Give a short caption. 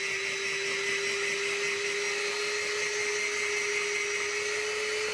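Electric rotary drum grater's motor running with a steady whine while carrots are shredded through its drum.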